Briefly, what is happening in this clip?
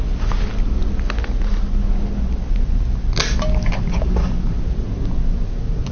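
Plier-style dog nail clippers snapping through a dog's nails: several sharp snaps at irregular intervals, each one a nail tip cut off.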